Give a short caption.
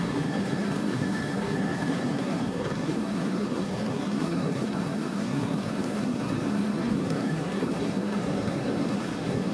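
Helicopter in flight: the steady, loud drone of its turbine engine and rotor, with a faint high whine running over it.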